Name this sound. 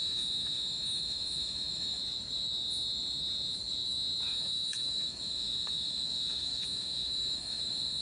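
insects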